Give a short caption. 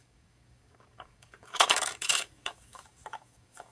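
AA batteries being pushed into the plastic battery compartment of an Altura speedlight flash, with clicking and scraping as the flash is handled.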